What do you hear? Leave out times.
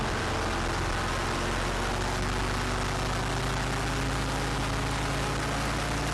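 Rotax 503 two-cylinder two-stroke engine of a Challenger 2 ultralight running steadily during a ground run, heard close up with the steady rush of its spinning propeller. The engine note creeps slightly upward in pitch.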